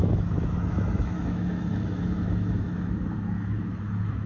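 Light seaplane's propeller engine running steadily with a low, even drone.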